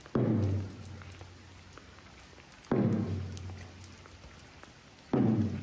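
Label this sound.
drum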